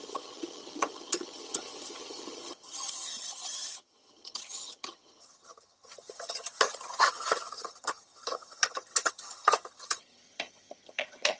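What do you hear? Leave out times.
Workshop power tool sounds.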